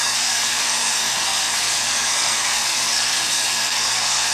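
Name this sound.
hair dryer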